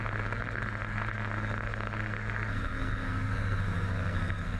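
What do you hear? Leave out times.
Quicksilver Sport 2S ultralight's pusher engine and propeller running steadily in flight, heard from on board.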